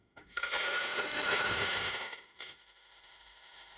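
A heap of metal coins pouring and jingling for about two seconds, then a single clink and a faint fading ring.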